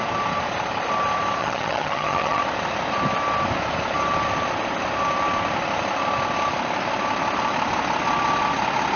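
Truck backup alarm beeping steadily, about one beep a second, over a steady background of vehicle noise.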